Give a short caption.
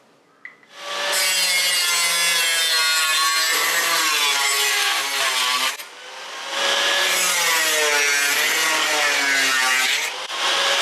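Angle grinder with a thin cut-off disc cutting a patch out of sheet steel, in three long runs with short breaks between them. Its whine wavers and dips as the disc bites into the metal.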